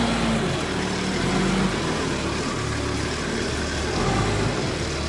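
Toyota forklift engine running as the truck drives a loaded oil drum into a shipping container, its note shifting in pitch a couple of times as the engine speed changes.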